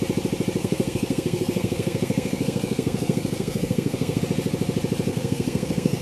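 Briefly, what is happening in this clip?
Band sawmill running steadily, its machinery humming like an engine as the blade saws teak into planks.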